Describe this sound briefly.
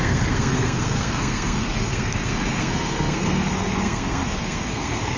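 Road traffic noise: a vehicle passing.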